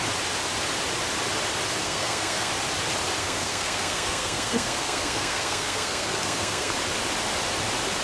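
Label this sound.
ambient noise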